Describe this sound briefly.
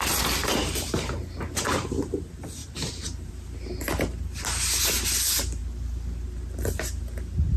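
White paper inner sleeves of vinyl records rustling and sliding as they are handled, in irregular bursts with a few light clicks.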